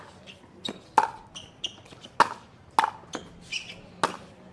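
Pickleball paddles hitting a plastic pickleball back and forth in a singles rally: six sharp pocks, most about a second apart, two of them quicker, with fainter ticks between.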